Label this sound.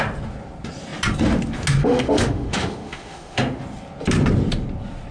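nail gun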